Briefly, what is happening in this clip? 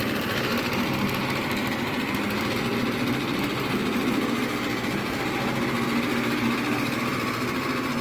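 Suffolk Super Colt cylinder lawnmower's small petrol engine running steadily as the mower is pushed along mowing grass.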